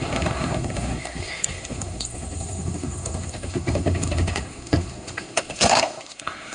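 Hard-shell rooftop tent being pushed open by hand, with small rattles and clicks from the shell and its fittings over a low rumble. A sharp click comes a little after five and a half seconds in.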